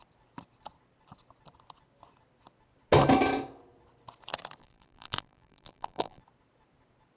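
Webcam being handled close to its microphone: a loud rustling thump about three seconds in, then a run of sharp clicks and knocks.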